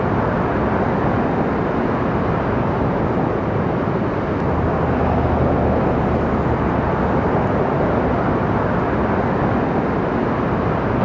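Willamette Falls, a large waterfall, rushing steadily: an even, unbroken noise of falling water.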